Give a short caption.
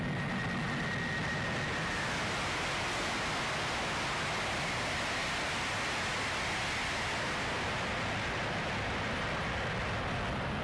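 China Standardized EMU CR400AF/BF high-speed train passing through at 310 km/h: a loud, steady rush of air and wheel noise.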